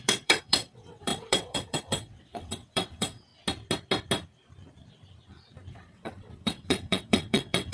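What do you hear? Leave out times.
Small hammer striking a small metal piece held on a rock.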